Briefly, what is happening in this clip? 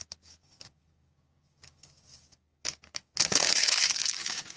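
2016 Topps Tribute baseball card pack wrapper being handled with small crinkles.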